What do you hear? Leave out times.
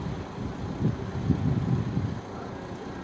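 Steady outdoor background noise: a low rumble with hiss.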